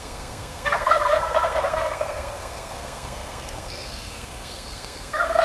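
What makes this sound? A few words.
turkey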